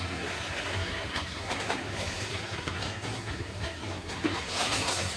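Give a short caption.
Freight train of bulk tank wagons rolling across a steel truss railway bridge: a steady low rumble with a scatter of short sharp clicks from the wheels on the rails.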